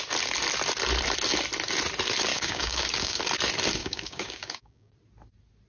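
Thin clear plastic bag crinkling and crackling as it is handled and pulled off a squishy toy, loud and dense with many small sharp crackles. It cuts off suddenly near the end.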